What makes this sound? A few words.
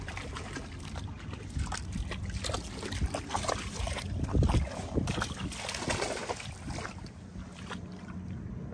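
water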